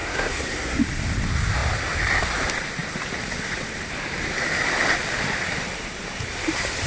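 Cross-country skis sliding over snow, a soft swishing that swells with each glide, with a few light clicks of poles or ski edges.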